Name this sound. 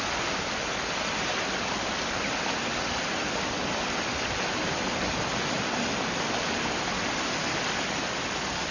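wind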